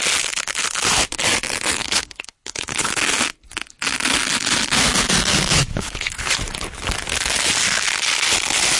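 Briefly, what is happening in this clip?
Red Velcro hook-and-loop strips being peeled apart slowly by hand.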